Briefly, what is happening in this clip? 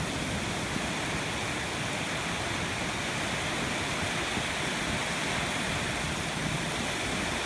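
Heavy rain falling in a steady downpour, with water streaming off a roof edge close by.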